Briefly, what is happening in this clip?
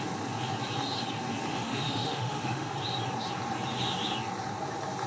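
Strong windstorm wind blowing steadily, with a constant whistling tone through it and two spells of short, high-pitched squeals.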